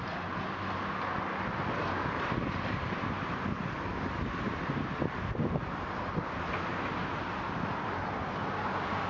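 A high-reach demolition excavator's diesel engine running steadily under wind on the microphone, with a few short knocks.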